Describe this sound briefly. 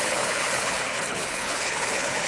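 Helicopter in flight.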